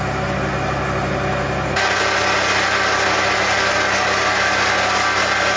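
Four-wheel-drive engine idling steadily. About two seconds in, a steady whine from the Troopy's electric Bushranger winch joins the engine as the winch rope reels in through the fairlead, pulling the bogged Pajero out of the sand.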